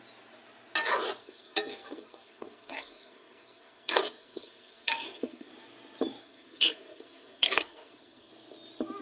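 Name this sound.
spatula in wok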